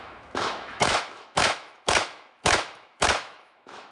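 A pistol fired in a quick string of about eight shots, roughly two a second; the last shot is fainter.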